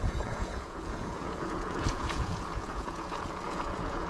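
Wind buffeting the microphone over the low rumble of 26×4-inch fat tyres rolling through mud on a dirt trail, with a couple of sharp clicks from the bike about two seconds in.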